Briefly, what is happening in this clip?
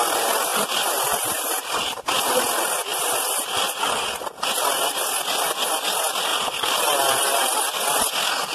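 Angle grinder with a cutting disc cutting through sheet steel.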